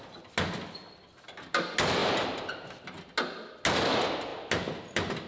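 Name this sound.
car hood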